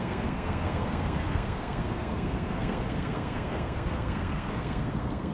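Steady rush of a river's flowing water, with wind rumbling on the microphone.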